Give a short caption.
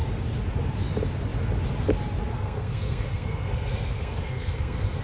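Small birds chirping in the trees.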